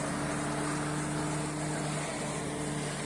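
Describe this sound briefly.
Boslead silage harvester running steadily: a constant engine note with a dense mechanical noise over it, at an even level throughout.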